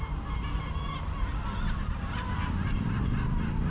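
Birds calling overhead, a run of short, repeated calls over a steady low rumble.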